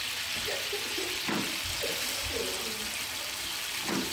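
Sauce of sautéed garlic and shallots with tomato and chili sauce sizzling steadily in a frying pan, stirred with a wooden spatula, with two short scrapes standing out, one about one and a half seconds in and one near the end.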